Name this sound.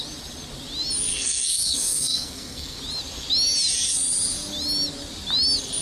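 nestling bird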